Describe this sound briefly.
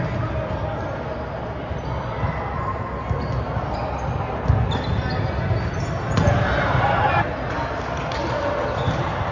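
Volleyballs being hit and bouncing on a hardwood gym floor, many sharp slaps scattered through the players' calls and chatter, all echoing in a large gym hall.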